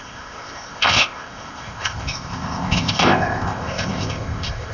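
Metal clinks and knocks as the aluminium transistor heatsink is handled in the amplifier's sheet-metal case, with two sharp knocks about a second and three seconds in, the second the loudest, and a low hum through the second half.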